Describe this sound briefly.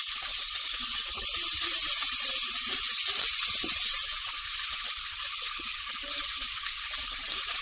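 Sliced mushrooms and onions sizzling in hot oil in a pot.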